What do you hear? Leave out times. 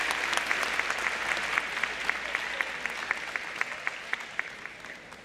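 Audience applauding, fading steadily and thinning out to scattered separate claps.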